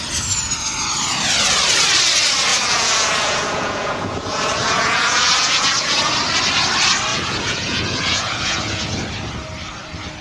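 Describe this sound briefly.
Small jet turbine on a 50%-scale Fox aerobatic glider model, a loud rushing jet noise with a high whine that swells and fades as the model makes two low passes.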